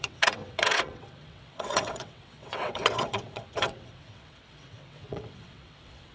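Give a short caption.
Knocks and clunks of steel being handled and set in the vise of an Evolution metal-cutting chop saw.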